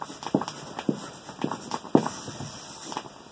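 Dry-erase marker writing on a whiteboard: a quick, irregular series of faint taps and short scratchy squeaks as the strokes go down, stopping about three seconds in.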